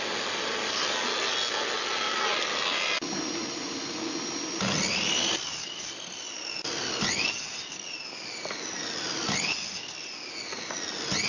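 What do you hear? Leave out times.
Woodworking power tools.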